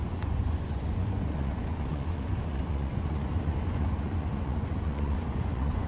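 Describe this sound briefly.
Steady city street traffic noise, the running of many cars on a busy road, with an occasional car horn.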